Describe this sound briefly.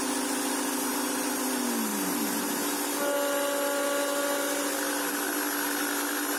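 Small CNC milling machine chamfering an aluminium part: the spindle runs with a steady set of tones while the axis stepper motors give repeated rising and falling tones as the cutter moves. The pitch of the machine changes a few times as moves start and stop.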